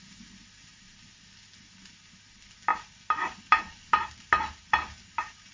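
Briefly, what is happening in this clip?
Spatula scraping and knocking against a nonstick wok while stirring garlic in a little hot oil.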